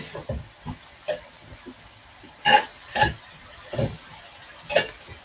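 Wooden spoon scraping and knocking against a non-stick frying pan as browning mince is stirred, in short irregular strokes, about eight of them. A faint sizzle runs underneath.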